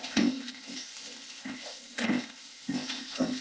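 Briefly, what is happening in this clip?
Diced chicken and green capsicum sizzling in a nonstick frying pan, its juices cooked off.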